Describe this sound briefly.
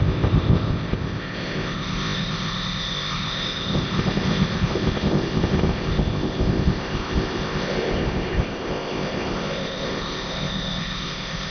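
Multirotor drone's brushless electric motors and propellers buzzing in flight, heard from a camera on the frame; the pitch of the buzz keeps rising and falling with the throttle, over a steady high-pitched whine.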